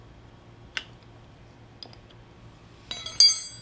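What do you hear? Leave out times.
Scattered metallic clicks and clinks of a hand wrench turning a pulley installer tool, pressing the pulley onto a power steering pump shaft.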